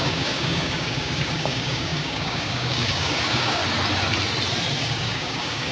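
Hot oil sizzling and bubbling steadily in a frying pan as flour-coated potato fries are dropped in by hand.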